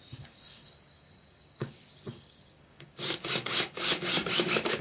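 DeWalt cordless drill driving a screw into a pine board, heard as a loud run of rapid pulses lasting about two seconds, starting nearly three seconds in. Before it, a few faint clicks of handling the screw and board.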